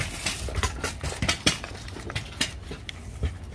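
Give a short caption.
Stainless steel barbecue tools clinking and knocking irregularly as they are handled on a stone tabletop and in their carry case.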